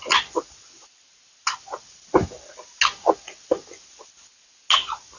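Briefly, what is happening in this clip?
A person chewing a mouthful of rice-paper-wrapped bánh cuốn roll with lettuce and herbs, close to the microphone.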